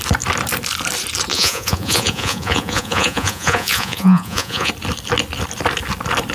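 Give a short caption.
Close-miked chewing, with wet mouth clicks, lip smacks and crisp crunches, as meat from a grilled yellowtail head is bitten off the bones. The small clicks and snaps come in a dense, uneven run throughout.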